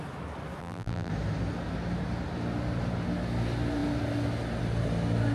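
City street traffic noise. About a second in, the sound drops out for an instant, and a vehicle engine's steady low hum then takes over, growing a little louder near the end.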